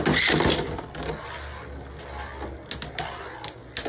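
Beyblade spinning tops battling in a plastic stadium: a loud rattling clatter in the first second, then a quieter whirr with several sharp clacks as the tops hit each other.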